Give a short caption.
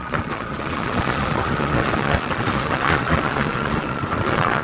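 Wind buffeting the microphone of a moving two-wheeler, a gusty rumble with irregular surges, over the vehicle's running noise.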